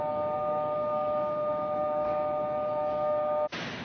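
Platform departure buzzer for a Nankai 8000-series train: a loud, steady chord of several pure tones that cuts off suddenly about three and a half seconds in. A short burst of air hiss follows, the pneumatic door gear of the train as departure nears.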